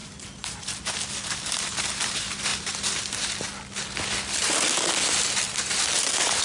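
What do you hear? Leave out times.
Dogs digging and scrabbling in dry leaf litter at the hollow base of a tree.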